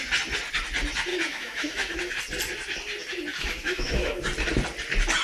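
Two dogs, a Staffordshire bull terrier and a smaller white-and-tan dog, panting hard and snuffling in quick, irregular breaths as they wrestle in play.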